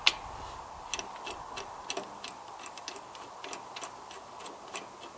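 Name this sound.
clicks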